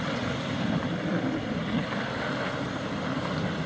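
Engine of a 4x4 pickup working under load as it reverses up a muddy slope, with wind noise on the microphone.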